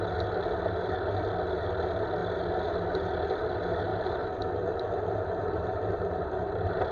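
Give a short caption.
Steady road noise from a bicycle in motion, picked up by a camera on its handlebars: tyre hum on asphalt and wind on the microphone, even throughout.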